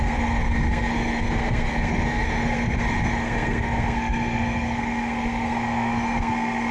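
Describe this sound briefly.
Outdoor heat pump units running in heat mode: a steady compressor hum with a constant fan whir.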